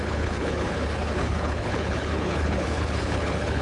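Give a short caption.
Diesel locomotive cab interior at speed: the EMD F40PH-2C's diesel engine drones steadily over wheel and rail noise.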